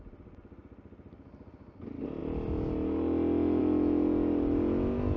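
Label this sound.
motorcycle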